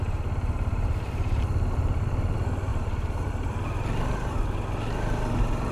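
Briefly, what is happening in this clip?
Motorcycle running steadily while being ridden, a loud, continuous rumble with a heavy low end.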